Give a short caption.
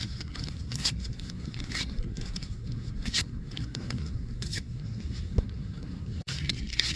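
Wood fire crackling and popping with irregular sharp snaps, freshly lit and taking well.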